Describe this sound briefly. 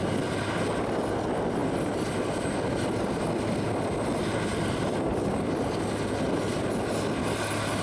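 Caterpillar Challenger MT865C tracked tractor's diesel engine running steadily while pulling a cultivator.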